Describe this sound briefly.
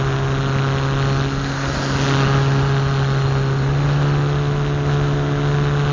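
Parkzone Radian's Firepower 10 brushless electric motor and propeller running under power, heard from a camera mounted on the plane: a loud, steady drone with small shifts in pitch.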